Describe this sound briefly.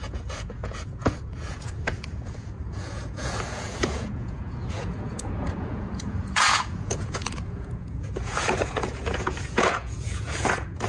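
Cardboard box being cut open with a knife and handled.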